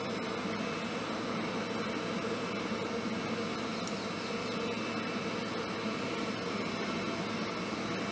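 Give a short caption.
Electric air blower forcing air into a charcoal forge fire: a steady rushing hum with no change in level.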